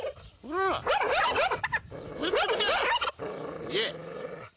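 Dog barking and yelping: clusters of short calls that rise and fall in pitch, with brief pauses between them.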